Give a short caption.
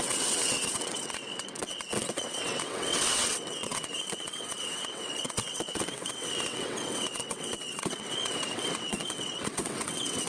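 Aerial fireworks display: a continuous run of shell bursts and crackling stars.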